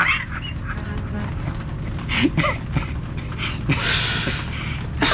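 A woman and a man laughing hard. Wavering laughter in the first moment gives way to breathless gasps and wheezy bursts of air.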